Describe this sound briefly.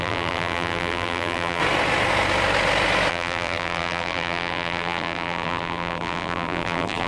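Heavy truck engines and road traffic noise across several cut-together clips.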